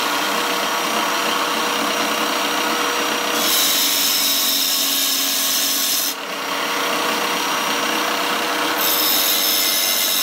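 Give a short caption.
Small tile cutter's motor running steadily while its diamond wheel grinds the carbide teeth of a table saw blade.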